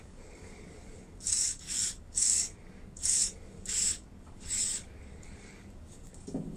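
Small radio-control hobby servos whirring through their gears in six short bursts, each under half a second, as they are driven back and forth. A soft low thud near the end.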